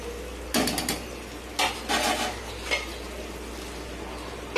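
Kitchen utensils clinking and knocking against a metal kadai: a quick cluster of the loudest knocks about a second in, a few more around two to three seconds, then a glass pan lid knocking onto the rim of the pan near the end.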